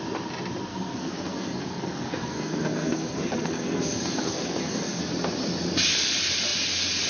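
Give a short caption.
Ridable miniature railway locomotive rolling along the track, with a steady rumble of wheels on rail.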